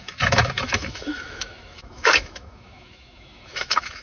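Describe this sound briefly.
Handling and rummaging noises inside a car.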